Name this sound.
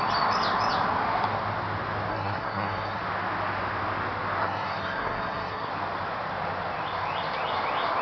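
bird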